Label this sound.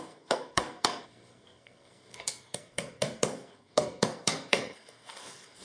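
hammer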